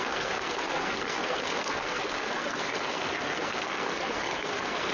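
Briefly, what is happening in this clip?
Steady rushing water, like a flowing stream, running evenly without a break.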